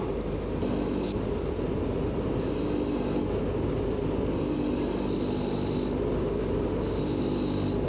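Bench grinder running with a steady hum while small steel bolts are pressed against its spinning wheel to clean off rust and dirt, giving four separate stretches of high scratchy grinding.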